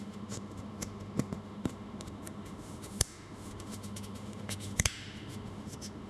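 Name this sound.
knife cutting cardboard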